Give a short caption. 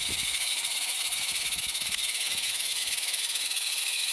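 Two Accucraft Lynton & Barnstaple live-steam garden-railway locomotives working a train together, heard as a steady high hiss of steam.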